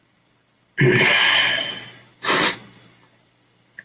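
A man's long sigh out, fading over about a second, followed a little later by a short breath in.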